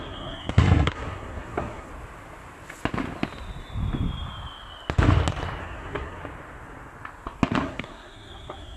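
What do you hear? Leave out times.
Daytime fireworks barrage: a dense, rolling run of rapid firecracker bangs.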